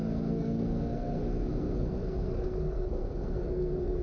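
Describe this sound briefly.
A 1988 Ford Mustang's engine pulls hard under acceleration down a straight, heard from inside the cabin.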